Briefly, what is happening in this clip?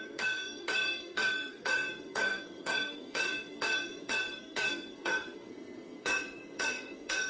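Hand hammer forging a glowing bar of wootz crucible steel on an anvil.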